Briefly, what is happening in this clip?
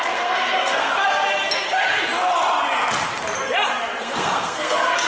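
Indoor football match in a sports hall: a futsal ball being kicked and bouncing off the hard hall floor, with a steady mix of voices calling and chattering, echoing in the large hall.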